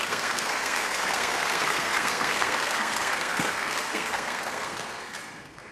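Audience applauding, a dense patter of many hands that starts suddenly, holds steady, and fades out near the end.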